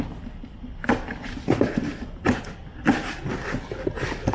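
A cardboard box being opened and unpacked by hand: flaps bending and rustling, with a handful of sharp taps and knocks as the contents are handled.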